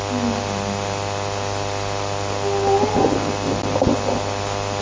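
Steady electrical mains hum and buzz from the microphone amplification, with faint soft sounds and a single sharp knock about four seconds in as the stand microphone is moved.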